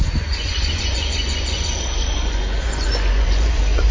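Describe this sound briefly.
Outdoor ambience: scattered bird chirps over a steady low rumble.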